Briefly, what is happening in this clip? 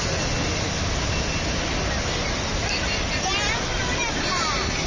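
Steady roar of floodwater rushing out of the open spillway gates of the Tungabhadra Dam and churning down the river, heavy in the low end.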